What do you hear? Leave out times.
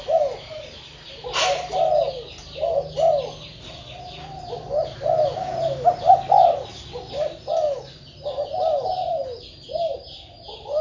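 Spotted doves cooing over and over, one phrase right after another with hardly a pause.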